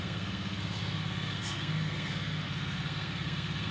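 Tao Snowmax 170cc snowmobile's single-cylinder four-stroke engine idling steadily, with a fast, even putter.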